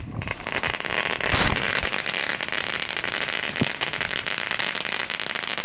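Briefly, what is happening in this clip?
Ground firework fountain spraying sparks, hissing with dense crackling throughout.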